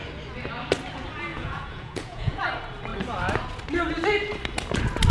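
Sharp knocks of a shuttlecock (đá cầu) being kicked back and forth in a rally, single strikes about a second and two seconds in, then a quick cluster of strikes near the end.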